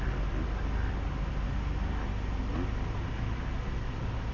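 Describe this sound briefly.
Mitsubishi Montero's engine running at low speed as the SUV crawls along a rutted dirt off-road trail, with one sharp knock late on.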